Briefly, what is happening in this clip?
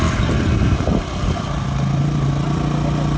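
Motorcycle engine running while the bike is stuck in deep mud.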